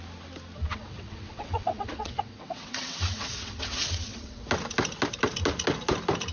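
Chickens clucking, with a quick run of about a dozen short, sharp sounds about four and a half seconds in.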